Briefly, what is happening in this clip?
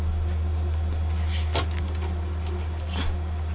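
Steady low electrical hum throughout.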